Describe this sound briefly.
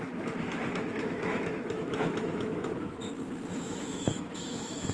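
Automatic incense-stick (agarbatti) making machines running, a fast rhythmic mechanical clatter over a steady hum.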